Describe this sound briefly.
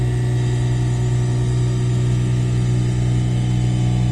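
Diamond-cut wheel lathe spinning an alloy wheel while its cutting tool skims the wheel face: a loud, steady machine hum with a deep low tone and fainter higher whines.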